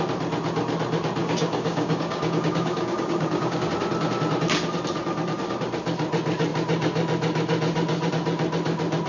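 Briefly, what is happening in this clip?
CNY E900 computerized embroidery machine stitching a design: a rapid, steady needle clatter as the embroidery unit moves the hoop.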